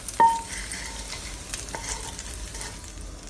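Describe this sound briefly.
Hot chili oil poured through a mesh strainer onto chopped raw garlic, ginger and chili in a stainless steel bowl, sizzling with a steady hiss that slowly dies away.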